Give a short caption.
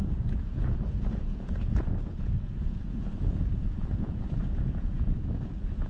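Heavy wind buffeting the microphone, a steady low rumble, with a few sharp knocks.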